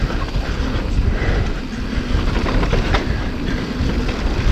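Mountain bike rolling fast down a dirt forest trail: a steady rumble of tyres over dirt and loose pine needles, with the bike rattling and a few sharper clacks.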